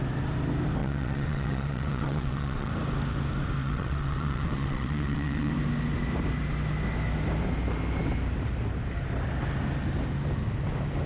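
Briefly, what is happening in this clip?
Motorcycle engine running at a steady cruise, with wind noise on the microphone.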